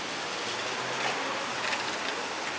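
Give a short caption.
Steady rushing noise of wind on a handheld camera's microphone outdoors on a town street.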